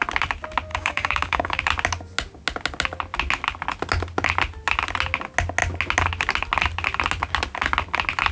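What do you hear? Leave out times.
Fast, continuous typing on an EPOMAKER TH40 40% gasket-mount mechanical keyboard fitted with Wisteria switches: a rapid stream of soft keystroke clacks.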